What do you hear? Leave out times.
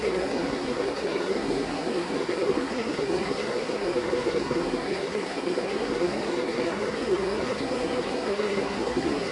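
Steady hum and hiss of a running fan-like machine, unchanging throughout.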